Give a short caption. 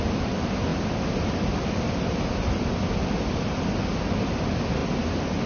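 Steady rushing of running water, an even hiss and low rumble that holds level without a break.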